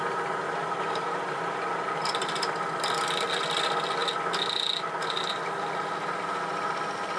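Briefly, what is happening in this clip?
Drill press running steadily, its bit cutting into the rivet post of a die-cast metal toy car to drill out the staking.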